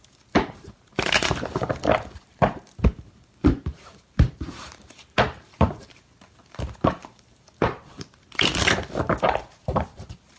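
A deck of tarot cards being shuffled by hand: irregular slaps and clicks of the cards, with two longer rustling runs, one about a second in and one near the end.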